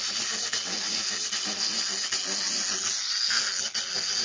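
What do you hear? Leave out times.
Plastic clockwork wind-up toy: a few ratchet clicks as it is wound.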